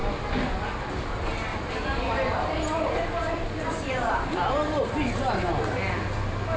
Fude St., 金山區和平里 - Walking in a small alley
Walking through the traditional market, Walking in a small alley
Sony PCM D50+ Soundman OKM II